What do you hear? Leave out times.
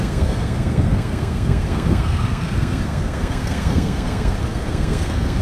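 Wind buffeting the microphone over the rush and spray of water along the hull of a Supercat 17 catamaran sailing upwind at about 20 km/h, with several louder surges of spray.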